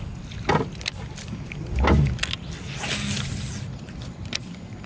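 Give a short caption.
Baitcasting rod and reel being cast and cranked while a topwater frog lure is retrieved, with a few sharp clicks and short rushes of noise.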